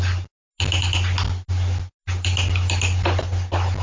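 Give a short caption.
Irregular clicking of a computer keyboard and mouse as text is typed and formatted, with a steady low hum behind.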